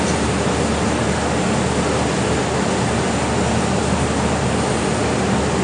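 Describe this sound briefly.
Steady rushing noise with a faint low hum.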